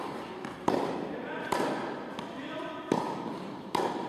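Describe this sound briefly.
Tennis balls being struck by a racket and bouncing on an indoor court.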